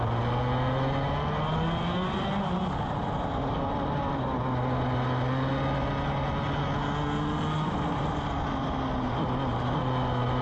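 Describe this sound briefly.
175cc racing kart engine running hard, heard from onboard.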